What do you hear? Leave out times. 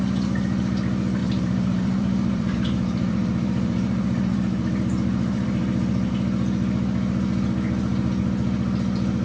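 A steady low machine hum, unchanging throughout, with a few faint light ticks as potatoes are sliced with a knife over a bowl.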